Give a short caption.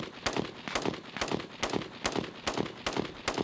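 AR-pattern rifle firing .300 Blackout rounds one after another, fired by turning an FG-15 trigger crank.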